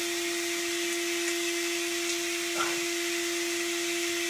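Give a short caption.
A steady hum held at one pitch, with a few faint knocks.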